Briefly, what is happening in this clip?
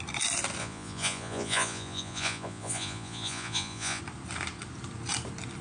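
A person chewing and crunching hot-pepper-coated popcorn close to the microphone.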